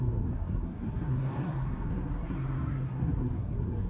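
Road noise inside a moving car: a steady low rumble of engine and tyres, with a low hum standing out from about one to three seconds in.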